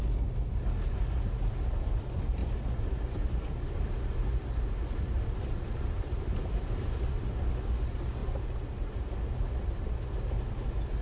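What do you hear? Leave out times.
Jeep engine running steadily while the vehicle wades through floodwater, heard from inside the cab as a constant deep rumble.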